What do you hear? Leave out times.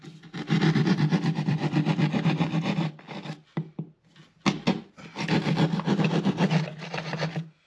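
Drywall jab saw cutting a gang-box opening in a drywall wall.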